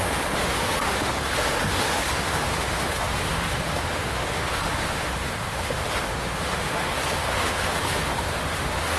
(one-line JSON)
{"title": "龍門漁港, Huxi Township - At the beach", "date": "2014-10-21 10:32:00", "description": "At the beach, Sound of the waves\nZoom H2n MS +XY", "latitude": "23.56", "longitude": "119.67", "altitude": "12", "timezone": "Asia/Taipei"}